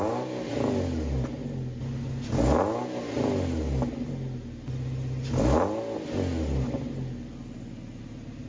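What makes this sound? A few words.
car exhaust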